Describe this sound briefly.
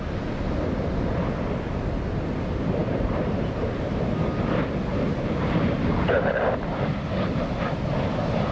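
Jet noise from USAF Thunderbirds F-16 Fighting Falcons in formation: a broad, rushing roar that grows steadily louder as they come closer, with wind buffeting the microphone.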